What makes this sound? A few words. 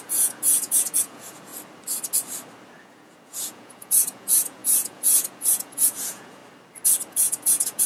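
marker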